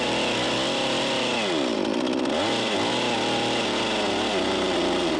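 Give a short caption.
Chainsaw cutting into a squared log along a marked line to form a tenon, its engine note dipping and recovering several times as the chain bites.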